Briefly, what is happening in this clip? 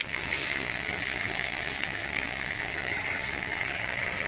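A fishing boat's engine running steadily: a low drone with a steady higher whine over it, with a few light knocks from handling on deck.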